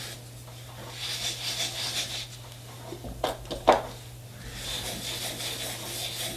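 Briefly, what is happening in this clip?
Cotton pad rubbing back and forth over a metal nail-stamping plate, wiping leftover polish off it. The rubbing comes in quick strokes.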